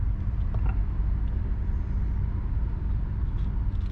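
Volkswagen car's engine idling, heard from inside the cabin: a steady low rumble with a steady hum. A few faint light clicks come near the end.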